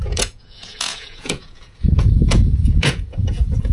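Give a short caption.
Screwdrivers working on the plastic housing of a cordless vacuum's powered brush head as it is taken apart: irregular clicks, scrapes and rattles of metal tools on plastic, with handling bumps from the head being moved on the floor.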